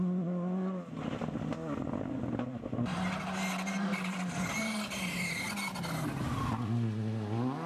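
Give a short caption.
Škoda Fabia R5 rally car's 1.6-litre turbocharged four-cylinder engine driven hard, its pitch climbing through the gears and dropping on lifts and braking. It comes as several separate passes, each breaking off abruptly into the next.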